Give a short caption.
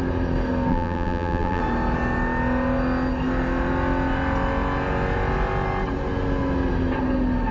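Holden VY Commodore's LS1 V8 at full track pace, heard from inside the cabin.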